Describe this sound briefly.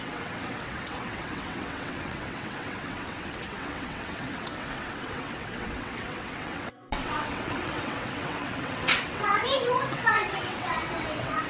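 Metal fork stirring mashed boiled egg and mayonnaise in a glass bowl, with a few sharp clinks of the fork against the glass over a steady background hiss.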